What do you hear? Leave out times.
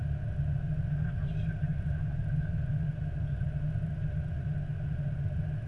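Steady cockpit noise of an Airbus A320 taxiing: a constant low rumble from the idling engines and the rolling airframe, with a faint steady whine above it.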